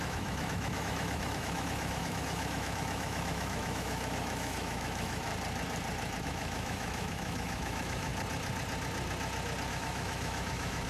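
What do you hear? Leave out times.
A passenger motor launch's engine running at a steady cruising speed, with a constant low hum and throb that does not change.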